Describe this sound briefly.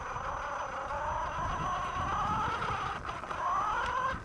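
The RC inspection rover's electric drive motor and gears whining, the pitch rising and falling as the throttle changes, with scraping from the knobbly tyres over gravel.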